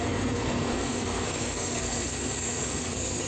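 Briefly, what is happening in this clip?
Ingersoll Rand turbine air starting motor running on compressed air in a bench test after overhaul, a steady loud rush of air with a low hum, checking that the shaft turns.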